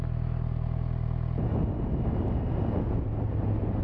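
Kawasaki Z1000 inline-four engine idling steadily. About one and a half seconds in, the sound cuts abruptly to the bike riding along, its engine running under a rough rush of wind noise.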